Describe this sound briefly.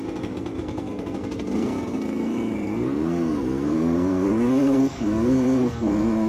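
1990 Suzuki RM125 two-stroke single-cylinder engine being ridden, revving up and down repeatedly. The pitch rises and falls in quick swings several times.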